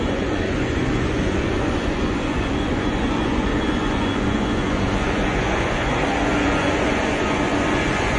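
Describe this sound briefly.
Steady rumble and hum of a passenger ship's machinery, heard on board, with no change in level.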